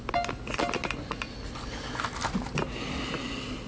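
Light clicks and taps of a small plastic RC crawler truck being picked up, handled and set down on a workbench: a few sharp clicks in the first second, then scattered softer ticks.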